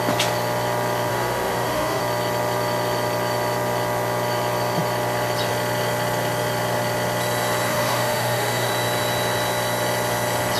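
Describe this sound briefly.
Steady hum of a running CO2 laser cutter, with several fixed tones and a few faint clicks.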